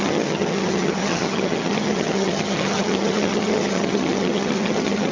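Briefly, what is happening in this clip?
Yamaha R1's inline-four engine running at a steady highway cruise, holding one even tone, under a heavy rush of wind noise on the bike-mounted microphone.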